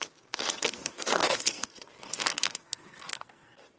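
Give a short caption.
A fleece blanket and mosquito netting rustling and crinkling right against the microphone as they are pushed aside, in uneven spells with a few sharp clicks.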